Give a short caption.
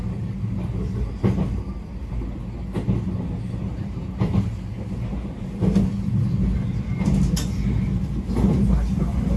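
Izukyu 2100 series electric train running, heard inside the front car.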